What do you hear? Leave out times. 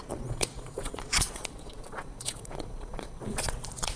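Close-up eating sounds of a soft cream dessert being spooned and chewed: many short, sharp wet mouth clicks and smacks.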